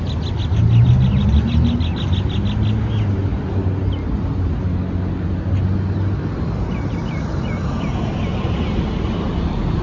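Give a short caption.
Road traffic on a city street: a steady rumble of passing cars.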